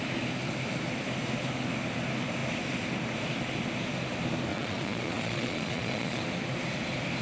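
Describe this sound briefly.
Twin turboprop engines of an ATR 72-500 regional airliner running steadily.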